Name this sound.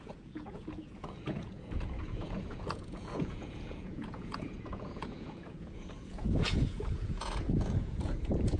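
wind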